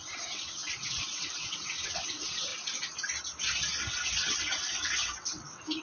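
Water running from a tap and splashing in a sink. It grows louder about halfway through and stops shortly before the end, with one brief splash after.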